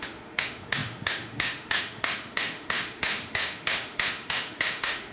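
Hammer tapping a small pin into a shift rail of a Tata Intra V30 gearbox: about fifteen quick metal-on-metal strikes, roughly three a second, each ringing briefly, with one last strike near the end.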